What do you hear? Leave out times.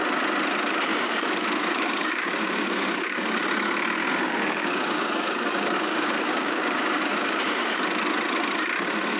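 A miniature model tractor's motor running steadily: an even, unbroken engine-like drone.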